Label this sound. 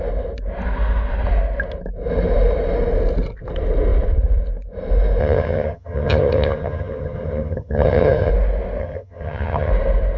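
breathing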